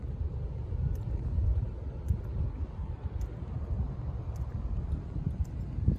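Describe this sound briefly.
Night street ambience picked up by a handheld phone: a steady low rumble of wind on the microphone and traffic.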